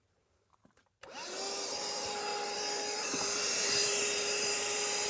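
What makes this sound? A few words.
vacuum cleaner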